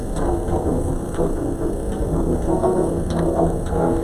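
Dry-erase marker writing a word on a whiteboard: a run of short, irregular squeaks and scratches.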